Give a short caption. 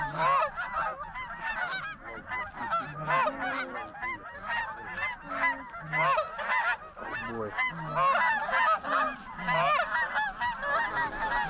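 A flock of Canada geese honking, many short calls overlapping without a break.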